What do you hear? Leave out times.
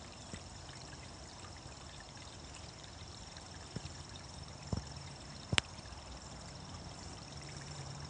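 Small stream trickling faintly.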